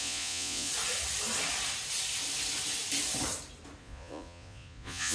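Water running from a kitchen tap as a steady hiss. It stops about three and a half seconds in and starts again shortly before the end.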